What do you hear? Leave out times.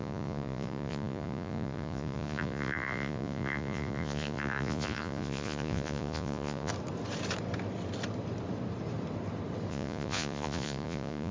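Steady low hum of supermarket background noise.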